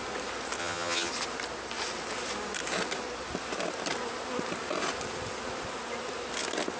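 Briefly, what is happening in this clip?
Honeybees from a nucleus colony buzzing steadily around their nuc box, an active colony, with scattered short clicks and rustles of handling.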